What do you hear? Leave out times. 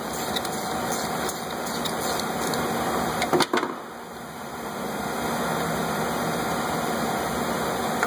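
Ratchet and spark plug socket turning a spark plug loose, the ratchet clicking as it swings back and forth, over a steady background hiss.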